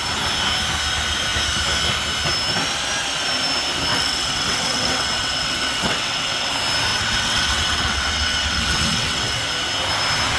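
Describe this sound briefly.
Tineco Floor One S3 cordless wet-dry floor washer running, suction motor and brush roller picking up spilled water, with a steady high whine.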